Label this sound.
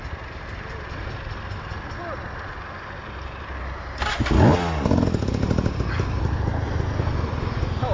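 motorcycle engine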